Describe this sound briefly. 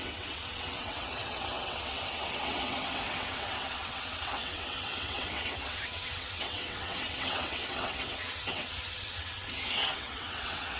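Filter Queen Majestic canister vacuum running with its suction turned up, a steady airy hiss over a faint steady hum, as its dusting brush sucks fine dust off a wooden shelf.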